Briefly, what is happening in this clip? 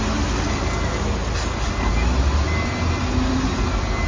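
Diesel engines of heavy earthmoving machinery running hard, with a reversing alarm beeping at an even pace through most of it and occasional metallic clanks.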